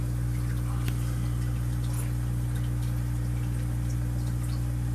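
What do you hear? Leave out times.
Steady low electrical hum from aquarium equipment.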